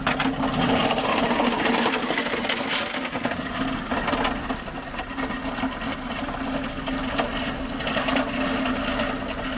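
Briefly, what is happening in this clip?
Hand pallet truck loaded with stone slabs being pulled along an asphalt road.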